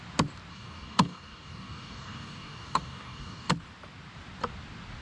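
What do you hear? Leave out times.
About eleven sharp chopping strokes of a blade on a thin wooden pole, spaced irregularly.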